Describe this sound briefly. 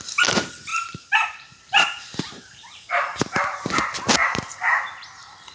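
Hunting dogs giving a run of short, high yelps and barks, mixed with rustling and footsteps through grass.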